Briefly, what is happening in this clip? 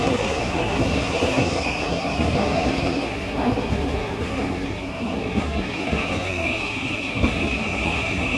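A JR East E235 series Yokosuka Line electric train pulls into the platform.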